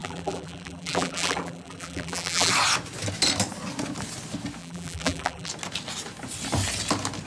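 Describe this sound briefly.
Paper rustling and handling as bid sheets are taken out and leafed through.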